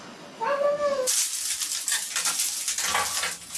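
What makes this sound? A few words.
laundry handling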